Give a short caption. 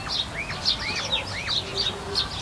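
A flock of sparrows chirping continuously in quick short notes.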